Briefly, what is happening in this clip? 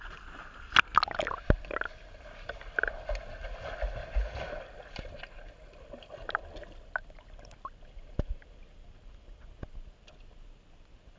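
Pool water sloshing and gurgling, heard through an underwater action-camera housing.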